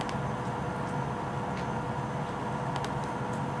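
Room tone: a steady hum with a few faint clicks scattered through it.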